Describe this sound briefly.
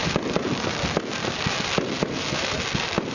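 Professional fireworks display.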